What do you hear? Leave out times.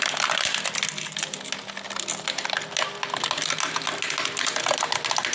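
Filamaker twin-shaft shredder's hooked steel blades tearing up a plastic plant pot.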